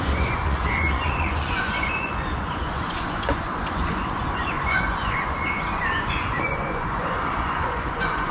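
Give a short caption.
Small birds chirping with scattered short calls, over a steady low outdoor background hiss and rumble.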